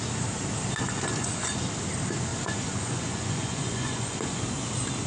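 Sharp metal clinks and knocks from an orange cast-metal robot-joint gearbox being handled and lifted off its metal stand: a quick cluster of clicks, then a single louder knock a little past halfway, over steady background noise.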